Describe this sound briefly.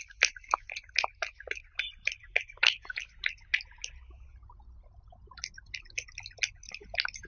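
Cat eating raw beef slices, close-miked: rapid wet chewing smacks, clicks and licks.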